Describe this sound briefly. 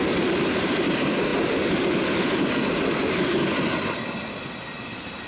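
Diesel-hauled passenger train approaching slowly louder.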